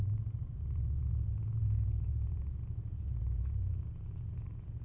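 Kitten purring steadily close to the microphone, a low rumble that eases slightly about four seconds in.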